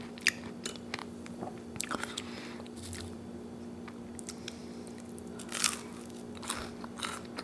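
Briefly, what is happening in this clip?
Close-miked chewing of crunchy churros dipped in chocolate.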